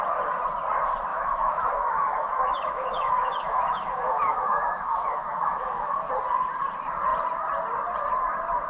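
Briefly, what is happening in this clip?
Pack of deer hounds baying while running a deer, many voices overlapping in a continuous, wavering chorus.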